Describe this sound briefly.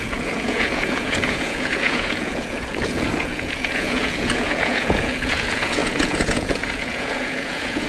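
Mountain bike being ridden along a dirt singletrack: a steady rush of wind on the microphone over tyre and chassis rattle, broken by several sharp knocks as the bike hits bumps.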